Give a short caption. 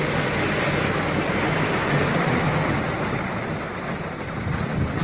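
Tractor engine running steadily under load, driving a PTO- and hydraulic-driven sugarcane cutting machine as it cuts and gathers standing cane.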